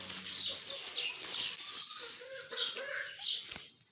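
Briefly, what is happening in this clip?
Woven plastic feed sack rustling and crinkling as it is gripped, folded back and opened, in irregular scrunches.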